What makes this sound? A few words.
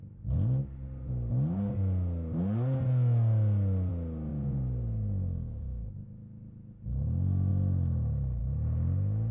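car exhaust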